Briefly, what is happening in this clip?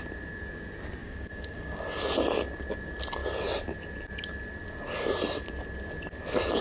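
Close-miked chewing and biting of a nasi padang meal of fried chicken, rice and cooked greens, with irregular crunches.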